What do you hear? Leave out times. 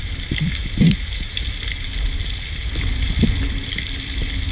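Underwater water noise recorded through a camera housing: a steady low rumble with a faint hum and a few soft knocks.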